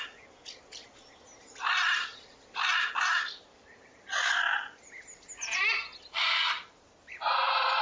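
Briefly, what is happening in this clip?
Parrot squawking.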